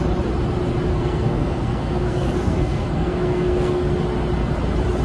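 Tze-Chiang express passenger train pulling out of the station, its coaches rolling past with a steady rumble and a steady hum running underneath.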